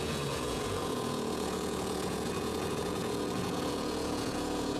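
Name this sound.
pocket bike engine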